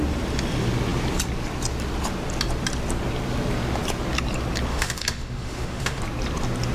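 Light, irregular clicks and clinks of metal chopsticks and spoon against metal bowls and dishes during a meal, over a steady low rumble.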